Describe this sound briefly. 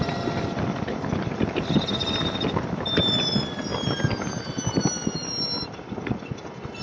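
Motorcycle riding between lanes of slow freeway traffic: a high-pitched whine that falls slowly in pitch several times, over road noise and a fast, constant rattle of clicks.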